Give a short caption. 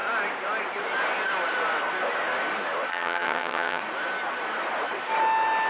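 CB radio on channel 28 receiving distant skip: a steady static hiss with garbled, unintelligible voices of far-off stations, crossed by steady whistle tones from other carriers.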